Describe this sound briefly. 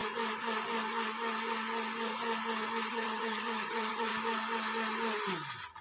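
Kitchen mixer-grinder (mixie) grinding soaked rice, urad dal and coconut pieces with water: a few light clicks as the jar is fitted.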